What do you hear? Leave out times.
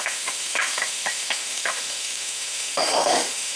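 Vegetables frying in oil in a stainless steel skillet with a steady sizzle, while a wooden spoon stirs them, scraping and clicking against the pan many times and knocking loudly a few times.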